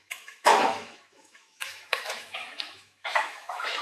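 Irregular short clinks and knocks of kitchenware being handled, a few with a brief metallic ring.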